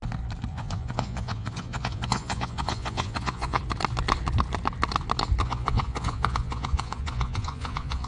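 Horse's hooves on asphalt road, ridden in a smooth gait: a rapid, even clip-clop of hoofbeats.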